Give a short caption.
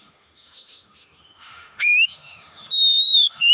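Oriental magpie-robin singing: bursts of loud, rapid whistled phrases with rising and falling glides and sharp chips, with short pauses between the bursts.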